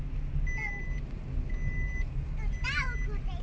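Inside a moving car: a steady low rumble from the road and engine, with a car's warning chime beeping about once a second, each beep about half a second long.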